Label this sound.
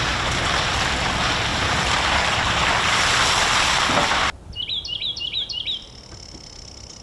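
vehicle ride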